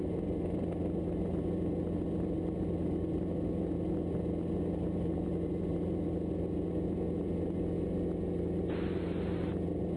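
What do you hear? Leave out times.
Hughes 269 light helicopter's piston engine and rotor running steadily in flight, a constant drone and hum.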